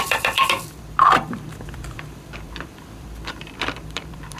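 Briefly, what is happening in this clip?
A few clicks of a hollow plastic container being handled and opened.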